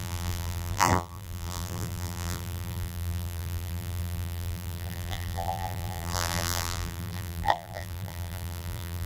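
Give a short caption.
Camp cookware being handled beside a gas camping stove, over a steady low rumble.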